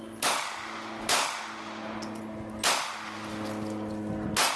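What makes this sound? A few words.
pistol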